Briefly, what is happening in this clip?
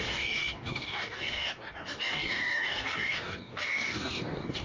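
Flock of laughing gulls squabbling over food, a constant clamour of short, overlapping calls.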